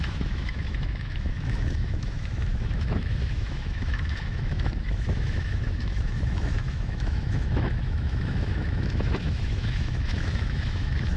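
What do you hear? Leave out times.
Wind buffeting the microphone and water rushing past the hulls of a small catamaran under sail at speed, a steady loud low rumble with a faint high whistle running through it.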